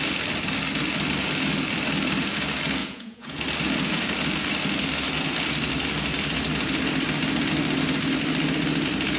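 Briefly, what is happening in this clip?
Handheld power tool running steadily as the rusted windshield frame is cleaned up before priming.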